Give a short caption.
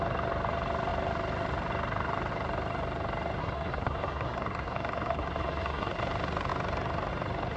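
Air-ambulance helicopter flying in low and hovering: a steady rotor beat under a high turbine whine.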